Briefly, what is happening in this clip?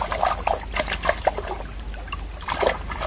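Shallow stream trickling steadily.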